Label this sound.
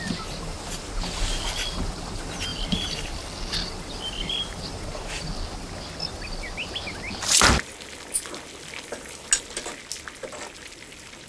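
goat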